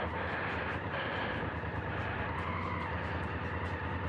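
Honda CRF1000L Africa Twin's parallel-twin engine running at low speed as the motorcycle rolls slowly forward, a steady low drone with no revving.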